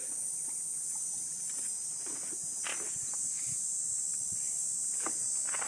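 Steady high-pitched insect chorus, with a few soft scuffs from horses shifting their hooves on the gravel.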